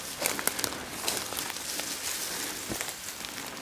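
Footsteps on the forest floor: irregular rustling with small crackles of twigs and dry litter underfoot while walking.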